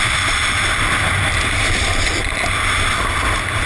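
Wind buffeting the camera's microphone as the rider moves downhill at speed, a steady low rumble, with the hiss of snow sliding under the rider on a groomed ski run.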